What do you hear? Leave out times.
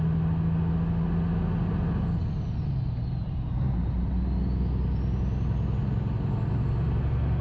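Cummins ISX diesel engine of a 2008 Kenworth W900L semi-truck running steadily as the loaded truck pulls away down the highway.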